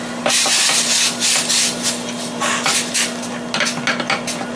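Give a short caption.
Spatula stirring rice flour into boiling water in a stainless-steel pan: irregular scraping and rubbing strokes against the metal, with a few sharper scrapes, as the flour is worked into a stiff dough. A faint steady hum runs underneath.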